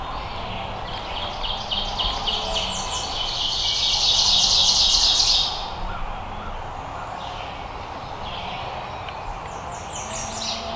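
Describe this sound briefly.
Wild turkey calling.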